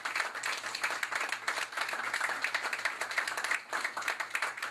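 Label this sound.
applause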